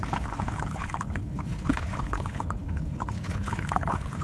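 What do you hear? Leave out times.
Soft sand-cement chunks crumbled by hand into a tub of water: gritty crumbling and trickling of grains into the water, with sloshing of wet cement sludge as it is squeezed, in irregular bursts.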